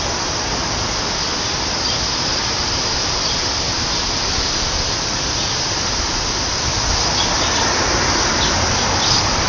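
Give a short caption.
A steady chorus of insects buzzing in summer woodland, with a few short bird chirps.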